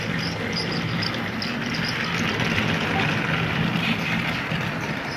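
Battery-powered Thomas & Friends TrackMaster toy train engines running on plastic track: a steady small-motor whir with scattered light clicks.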